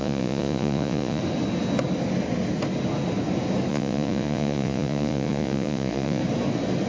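Steady in-flight cabin noise of an Airbus A321-211 descending: an even low rumble of airflow and engines, with a faint steady high tone and a few faint ticks near the middle.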